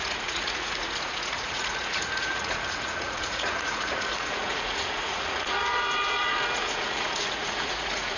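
Steady outdoor background noise with no clear single source, and a held, level-pitched tone lasting about a second some five and a half seconds in. The sound cuts off suddenly at the end.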